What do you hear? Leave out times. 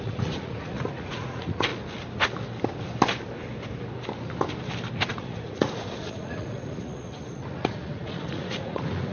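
Tennis balls struck back and forth on a clay court.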